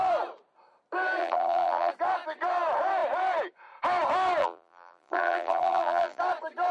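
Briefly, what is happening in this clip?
Crowd of protesters chanting a shouted slogan in unison.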